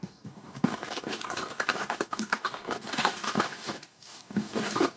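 Packaging being opened by hand, cardboard and plastic wrap crinkling and rustling: a dense run of irregular crackles that cuts off abruptly near the end.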